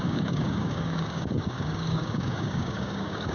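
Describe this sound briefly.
Bicycle rolling over cobblestones.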